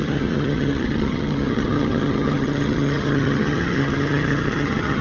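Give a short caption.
Small-displacement motorcycle engine running at road speed, its pitch rising and falling a few times with throttle and gear changes.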